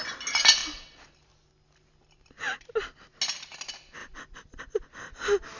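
A sudden crash with clinking, then a run of quick gasping, panting breaths.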